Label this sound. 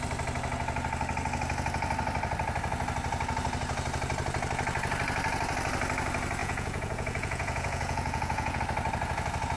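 power tiller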